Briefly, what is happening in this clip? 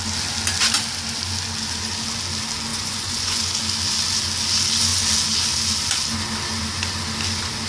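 Tomatoes, green chillies and coriander stalks sizzling in a non-stick pan as a metal spatula stirs and scrapes them, with several sharp taps of the spatula against the pan. A steady low hum runs underneath.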